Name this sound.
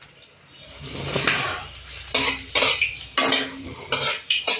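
spatula and pan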